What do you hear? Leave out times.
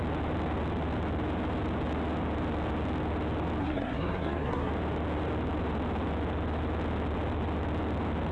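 Piper Super Cub's engine and propeller droning loudly and steadily in flight, heard from inside the cabin over dense rushing wind noise.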